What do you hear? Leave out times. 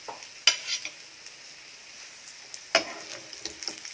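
Batter-coated spring rolls sizzling steadily in shallow oil in a nonstick frying pan. A metal slotted spatula scrapes and clicks against the pan as the fried rolls are lifted out, with sharp knocks several times along the way.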